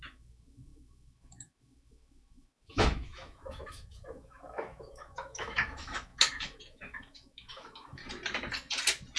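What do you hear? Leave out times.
A box and packs of Bowman Draft baseball cards being handled and opened.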